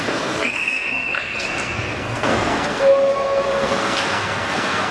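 Hockey arena: a long, steady, high-pitched whistle blast, then a shorter, lower horn blast about three seconds in, over steady crowd and rink noise.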